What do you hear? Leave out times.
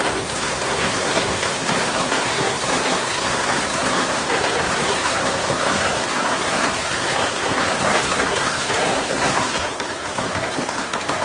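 Heavy hail falling, a dense, steady rattle of hailstones striking a Ford pickup truck, plastic bin lids and the ground.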